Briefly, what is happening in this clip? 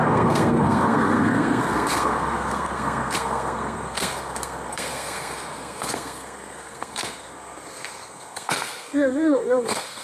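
A bush knife cutting through undergrowth.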